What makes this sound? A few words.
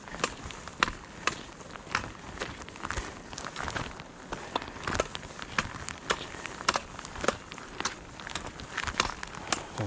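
footsteps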